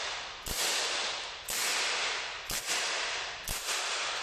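Umarex .50-calibre CO2 air pistol firing hard rubber balls: four sharp shots about a second apart, each followed by a long echoing decay in a metal-walled shop.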